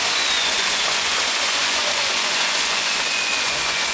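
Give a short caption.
Ground-firework fountains spraying sparks with a steady, loud hiss.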